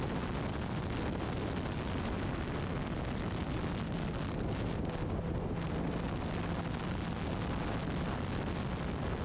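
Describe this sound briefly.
Steady wind rushing over the microphone at riding speed on a Kawasaki Ninja ZX-10R, with the bike's inline-four engine running faintly underneath.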